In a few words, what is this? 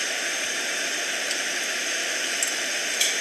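background noise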